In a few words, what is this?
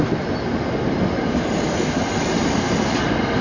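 crossing bell, train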